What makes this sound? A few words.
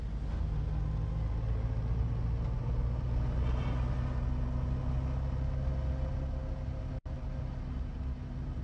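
telephone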